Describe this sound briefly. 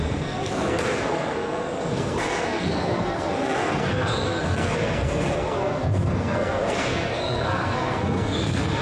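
Squash rally.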